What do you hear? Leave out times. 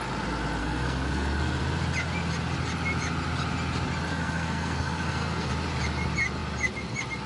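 New Holland TM140 tractor's diesel engine running while driving, heard from the driver's seat, its revs climbing and easing off several times.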